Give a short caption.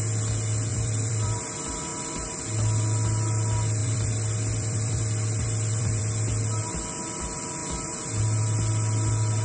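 TIG welding arc burning steadily on thick steel plate.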